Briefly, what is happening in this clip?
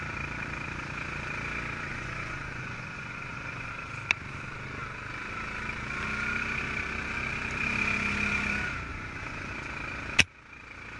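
ATV engine running while the quad is ridden along a dirt track, its pitch rising and falling a little with the throttle.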